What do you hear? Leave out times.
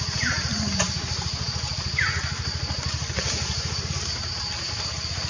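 Outdoor urban ambience: a steady high-pitched drone over a continuous low rumble.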